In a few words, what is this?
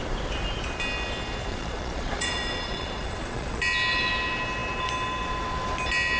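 chime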